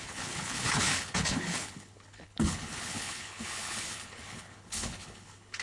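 Rustling of plastic sacks and cardboard boxes being shifted and pulled about by hand, with a sharper knock about two and a half seconds in.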